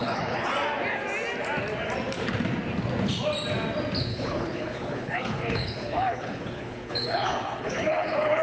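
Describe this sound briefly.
A basketball bouncing on a hardwood gym floor during play, with many short high sneaker squeaks and players and spectators shouting and chattering, all ringing in the gym hall.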